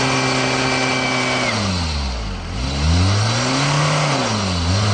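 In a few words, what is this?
minivan engine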